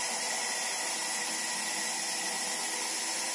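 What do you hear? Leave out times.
Sawmill saw running steadily: a loud, even machine whine over a hiss, with no change in pitch or level.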